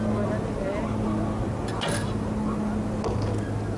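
A recurve bow is shot: the string snaps sharply on release about two seconds in, and the arrow strikes the target about a second later with a smaller click. A low steady hum runs underneath.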